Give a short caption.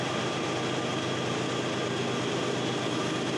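Diesel freight locomotives approaching and growing steadily louder.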